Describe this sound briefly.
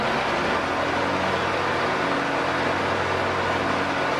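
John Deere 425 garden tractor's 20-horsepower Kawasaki engine running steadily.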